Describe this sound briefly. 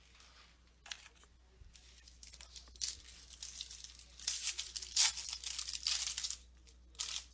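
Foil trading-card pack being torn open by hand.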